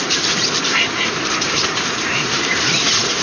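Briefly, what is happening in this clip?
Dogs moving about on a nylon tent groundsheet and bedding close by: a continuous run of short scratchy rustles.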